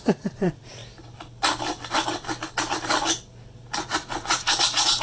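A hand scraping and rubbing along the stiff bristles of a Royal 608 upright vacuum's wooden brush roll, pulling lint out of it: two runs of rapid, even scratchy strokes, after a few short squeaks about half a second in.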